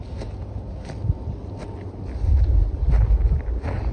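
Footsteps on grass, about one step every 0.7 s, over a low wind rumble on the phone's microphone that grows louder in the second half.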